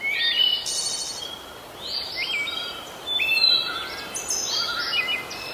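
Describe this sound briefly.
A chorus of songbirds: many short chirps, whistles and trills overlapping, over a steady outdoor hiss.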